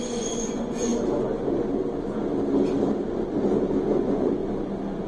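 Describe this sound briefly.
DB Class 420 (ET 420) electric multiple unit running, heard from inside the car: a steady hum with a couple of lasting tones from the electric drive over the rumble of the running gear.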